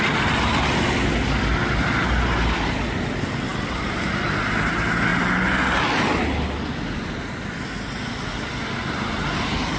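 Street traffic driving past, with one vehicle passing close that swells and fades away about five and a half seconds in.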